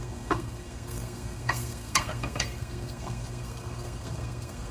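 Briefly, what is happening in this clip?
Food sizzling in a frying pan while a utensil stirs it, with scattered sharp clicks and scrapes of the utensil against the pan over a steady low hum.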